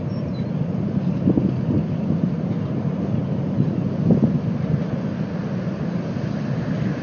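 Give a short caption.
Steady wind noise on the microphone mixed with the noise of a moving vehicle, with a few brief knocks.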